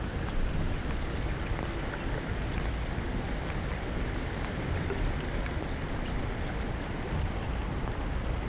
Quayside, Ouseburn, Newcastle upon Tyne, United Kingdom - Quayside, Ouseburn
Walking Festival of Sound
13 October 2019
Tandem cyclist and bobbing boats in the rain.
England, United Kingdom, 13 October, ~16:00